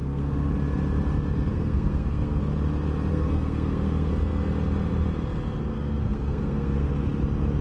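Access Shade 850 Xtreme quad's engine running steadily at cruising speed, with a constant low drone and no change in pitch.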